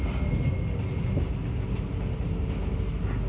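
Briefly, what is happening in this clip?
Kawasaki Nippon Sharyo C751B metro train slowing to a stop at a station platform.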